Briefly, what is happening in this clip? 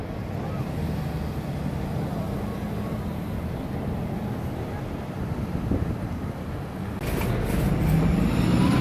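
City street traffic: a steady rumble of passing cars.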